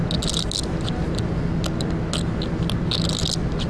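Poker chips clicking as a player handles them at the table, in two short flurries, about half a second in and again about three seconds in, with a few single ticks between over a low steady hum.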